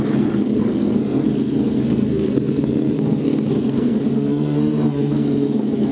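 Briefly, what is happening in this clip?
FPV quadcopter's electric motors and propellers buzzing loudly and steadily in flight, heard from the camera mounted on the quad. The pitch wavers slightly as the throttle changes.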